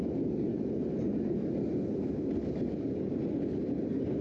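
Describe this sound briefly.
Freight train of tank cars crossing a steel railroad bridge: a loud, steady rumble of wheels on rails.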